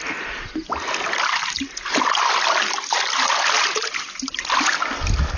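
Water splashing and trickling as a smallmouth bass is released by hand at the water's surface and swims off. A low rumble comes in near the end.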